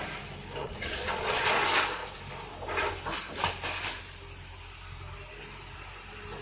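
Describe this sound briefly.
Diesel engine of a Link-Belt hydraulic excavator running steadily while its bucket tears into a wooden house, with wood splintering and cracking in many sharp cracks.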